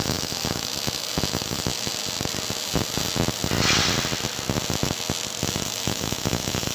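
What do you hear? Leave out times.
MIG welding arc from an OTC MIG welder, crackling steadily as the wire feeds into the weld pool.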